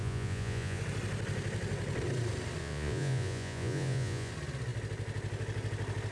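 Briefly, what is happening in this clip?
Yamaha YZF-R25's parallel-twin engine idling steadily through an Akrapovic aftermarket exhaust.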